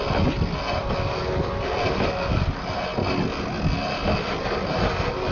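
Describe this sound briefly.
Twin 300 hp outboard motors running steadily at the stern of a center-console boat, under a constant wash of water and wind noise.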